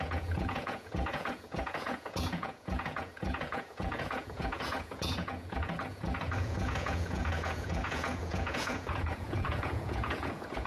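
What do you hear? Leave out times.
Lister 3 hp side-valve hit-and-miss stationary engine running on its governor. It makes a steady fast clatter of valve gear and mechanism.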